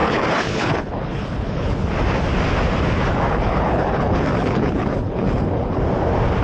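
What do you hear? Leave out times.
Jet ski under way: wind buffeting the microphone and water rushing past the hull make a loud, steady rush, with the engine's hum faintly underneath.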